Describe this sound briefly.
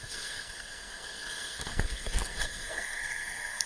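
Steady rush of a waterfall pouring into a pool.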